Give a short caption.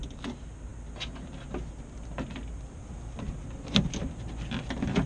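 Scattered clicks, knocks and rattles of a car window regulator assembly and its wiring being handled and worked loose inside the front door of a Nissan Murano.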